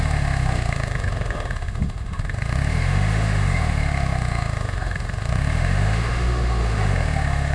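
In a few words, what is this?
tractor engine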